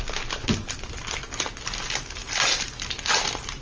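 Foil trading-card pack wrappers crinkling and tearing as they are ripped open and peeled back by hand, in a run of short rustles with two louder ones late on.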